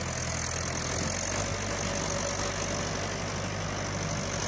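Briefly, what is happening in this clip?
Mahindra 585 DI tractor's four-cylinder diesel engine running steadily while it pulls a blade implement through loose sandy soil.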